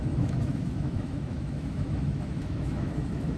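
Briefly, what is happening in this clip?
Inside a Taiwan Railways EMU900 electric multiple unit under way: a steady low rumble of wheels on rail and running gear.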